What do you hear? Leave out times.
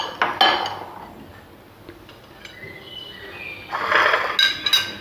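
Small fluted metal tart tins and kitchen utensils clinking on a granite countertop.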